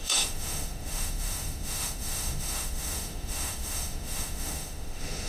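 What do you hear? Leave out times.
Palms rolling a log of soft mawa (khoya) dough back and forth on a ceramic plate, a faint rubbing in quick, even strokes.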